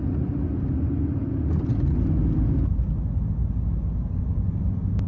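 Low, steady rumble of road and engine noise heard inside a moving car's cabin. It cuts off abruptly near the end, just after two faint clicks.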